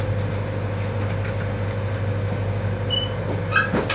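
A few light clicks and knocks from a twin fluorescent tube-light fitting being handled, its tube and starter worked in their holders, the loudest near the end. Under it runs a steady low hum.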